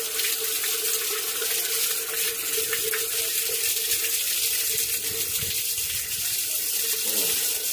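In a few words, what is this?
pouring water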